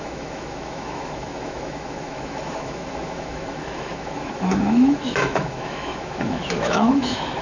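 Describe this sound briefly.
Steady kitchen background for most of the time.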